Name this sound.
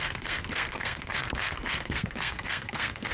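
spray bottle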